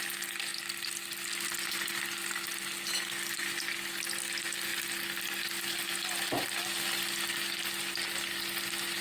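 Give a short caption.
Raw köfte meatballs frying in hot oil in a pan.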